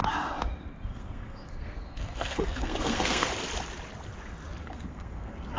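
Hooked wels catfish splashing and thrashing at the water's surface right beside the kayak, loudest about two and a half to three and a half seconds in.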